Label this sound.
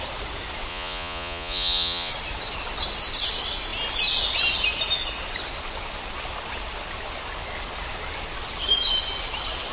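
bird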